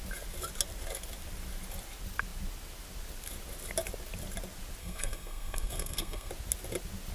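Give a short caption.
Muffled underwater sound of a crab rake's metal tines dragging through seagrass and sand: scattered clicks and short scratchy scrapes over a steady low rumble.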